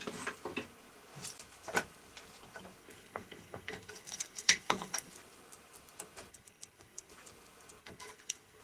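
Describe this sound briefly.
Scattered light metallic clicks, taps and scrapes of hands and a small tool working the cover off a BSA three-speed motorcycle gearbox casing clamped in a vice.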